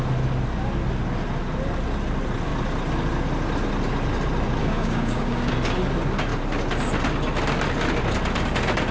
Tehran Province, Tehran, Enghelab, پایانه میدان انقلاب - میدان سپاه, Iran - Book sellers on the street